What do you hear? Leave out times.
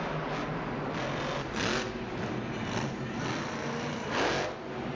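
Monster truck supercharged V8 engines revving loudly, in repeated rising surges of throttle.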